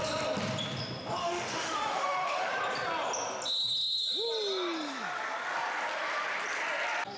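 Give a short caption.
Basketball dribbling on a hardwood gym floor during play, with players' and spectators' voices and shouts echoing in the gym, and a few short high squeaks.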